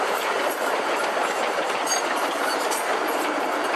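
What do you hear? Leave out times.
Sugar cane train running on narrow-gauge cane railway track: a steady running noise of the wheels on the rails, with occasional clicks.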